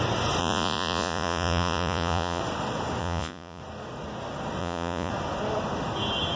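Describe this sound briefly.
Hydraulic alligator shear running, its power unit giving a steady mechanical noise with a low hum as the upper jaw moves down.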